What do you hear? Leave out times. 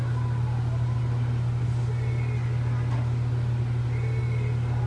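Steady low electrical hum of a medical linear accelerator in a radiation treatment room.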